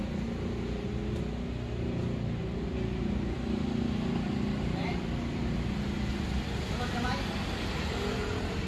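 Steady city street traffic, with vehicle engines running close by as a low, even hum. Faint voices come and go in the background.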